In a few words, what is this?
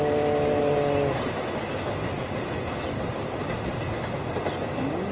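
train horn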